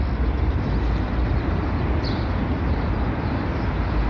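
Steady low outdoor rumble, with a short, high bird chirp about two seconds in.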